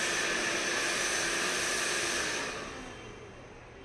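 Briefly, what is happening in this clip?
Hand-held hair dryer switched on and blowing steadily, with a low motor hum and a high whine.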